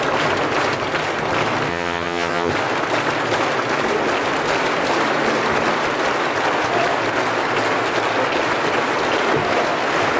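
Large audience applauding steadily, the even clatter of many hands clapping at once.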